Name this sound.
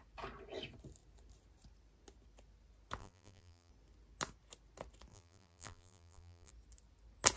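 packaging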